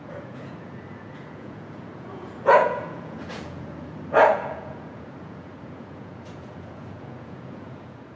a, Diagonal 39b Sur, Bogotá, Colombia - Park N ° 1 New Villa mayor
Neighborhood Park No.1 New Villa mayor. We can hear the sound of the night city, very close by the neighborhood watchman who circulates through the neighborhood on a cycle with his whistle, we can hear some people talking very far away and a dog barking.
16 May 2021, 21:00